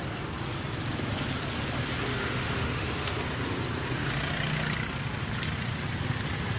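Pieces of pork offal sizzling in a pan of hot oil, a steady hiss with faint pops, over the steady rumble of street traffic.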